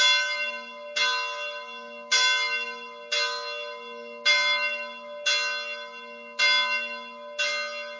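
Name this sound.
church bell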